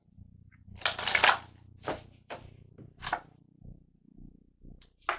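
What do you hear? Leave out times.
Tarot cards being shuffled and handled.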